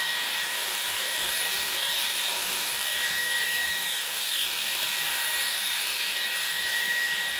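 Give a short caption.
Halo Capsule cordless stick vacuum running steadily with a high whine while its floor head sucks up loose dry debris from a tiled floor.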